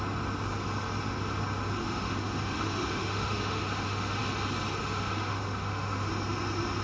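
Steady hiss of a mini flame gas soldering torch burning with a blue flame, with a faint low hum underneath.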